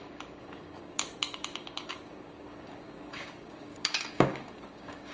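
Wooden spoon clicking and knocking against a saucepan while porridge is stirred: a quick run of light clicks about a second in and a louder knock about four seconds in, over a faint steady hum.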